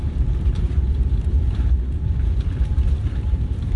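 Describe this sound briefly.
Jet airliner's landing roll heard from the cabin.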